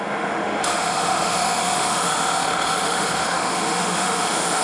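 Drum sander running with a steady motor hum; about a second in, a steady grinding hiss joins it as the spinning sanding drum takes material off the corner of an oak board, rounding it over.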